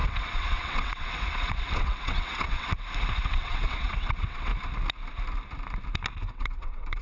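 A soap box gravity racer's wheels rolling fast on asphalt: a steady rushing noise with frequent short knocks and rattles from bumps in the road. The noise drops about five seconds in as the cart slows.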